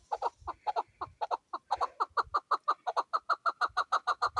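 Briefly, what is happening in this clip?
Caged chukar partridge calling.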